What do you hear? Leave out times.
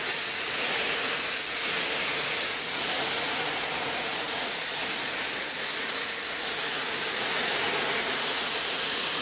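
Gravity-feed paint spray gun hissing as compressed air atomizes paint, in several stretches that start and stop abruptly. Between them the sharp hiss drops out and a lower rushing noise takes over, growing steadily louder, with a faint steady hum underneath.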